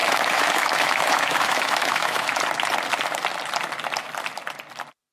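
Audience applauding, the clapping slowly dying away, then cut off suddenly near the end.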